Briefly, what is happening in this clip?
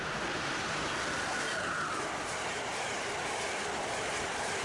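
Amtrak train of Amfleet coaches passing close by at speed.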